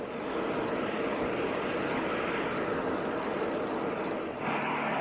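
Steady road noise from a bicycle ride along a main road: a hiss of wind and tyres with motor traffic. The sound shifts suddenly to a louder, brighter hiss near the end.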